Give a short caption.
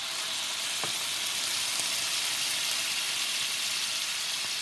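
Steaks searing in butter in a cast-iron skillet, sizzling steadily, with a few light clicks of tongs or chopsticks.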